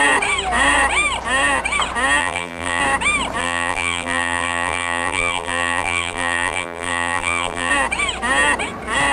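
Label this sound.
dog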